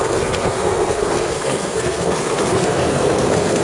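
Hail and rain pelting down steadily on rock and the camera, a dense patter of many small hits.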